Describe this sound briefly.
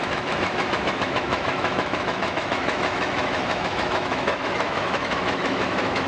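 Cat 330DL hydraulic excavator's diesel engine and hydraulics running steadily: a loud, even, dense noise with a faint steady hum and no separate knocks.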